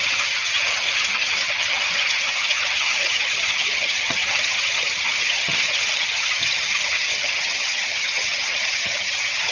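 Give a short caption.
Rushing creek tumbling over rocks.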